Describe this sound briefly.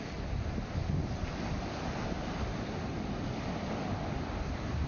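Ocean surf breaking and washing up a sandy beach, a steady rushing wash, with wind buffeting the microphone in low gusts.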